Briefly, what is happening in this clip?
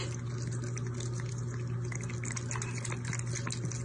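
Kitchen faucet running in a thin stream, with a steady low hum under it, as a cat laps and splashes at the water.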